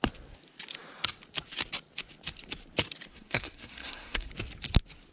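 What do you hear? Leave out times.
Dry sticks and twigs being handled and broken, giving a string of sharp, irregular cracks and knocks with rustling of dry debris between them.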